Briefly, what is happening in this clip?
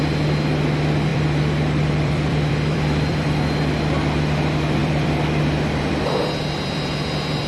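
Steady drone of running ammonia refrigeration plant machinery: a low electric-motor hum with a faint high whine.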